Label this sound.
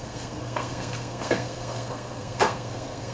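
dishes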